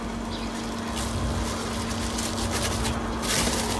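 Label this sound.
plastic wrap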